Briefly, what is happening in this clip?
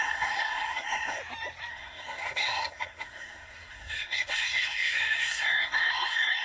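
Several gamefowl roosters crowing one after another, with clucking in between.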